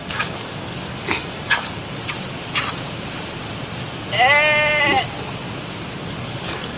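A goat being hand-milked into a plastic bowl: several short squirts of milk, and about four and a half seconds in, one long bleat from the penned flock of sheep and goats.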